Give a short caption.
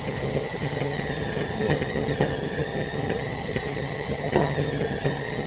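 KitchenAid Artisan stand mixer running on speed 3 with the dough hook, kneading bread dough to develop the gluten: a steady motor whine that dips slightly in pitch a couple of times, with a few scattered thumps.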